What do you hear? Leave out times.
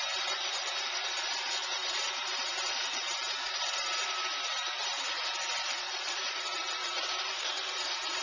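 Roomba robot vacuum running: a steady whir of its vacuum motor and brushes with a thin motor whine.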